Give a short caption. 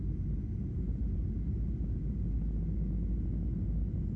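Jet airliner cabin noise during landing: a loud, steady rumble of engines and airflow heard from inside the cabin as the plane comes down and rolls along the runway.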